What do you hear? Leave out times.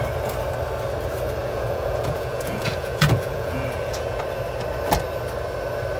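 Steady hum of an incubator's oxygen-therapy equipment running.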